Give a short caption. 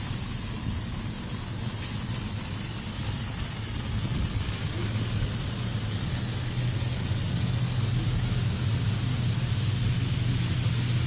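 Automatic car wash spraying water over the truck's roof and windshield.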